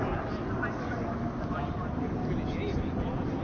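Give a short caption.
The P-51D Mustang's Packard Merlin V-12 engine droning steadily overhead as the aircraft flies its display. Voices of people nearby are mixed in.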